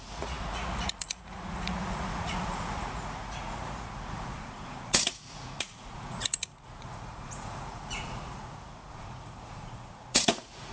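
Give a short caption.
Remington 1875 CO2 air revolver firing wadcutter pellets.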